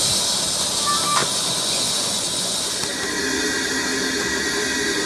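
Steam hissing steadily from a valve fitting on the NZR Ka-class steam locomotive KA942, with a faint click about one and a half seconds in.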